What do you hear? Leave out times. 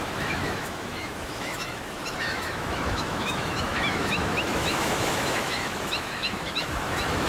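Ocean surf washing onto a beach, a steady rush of noise.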